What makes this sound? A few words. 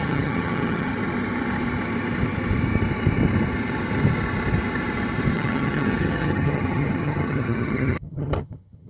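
machine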